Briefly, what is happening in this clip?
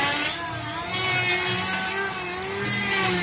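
Electric hand planer running as it shaves a long suren-wood board.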